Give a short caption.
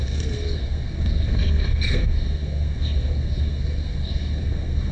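Outdoor ambience: faint short bird chirps over a low steady rumble.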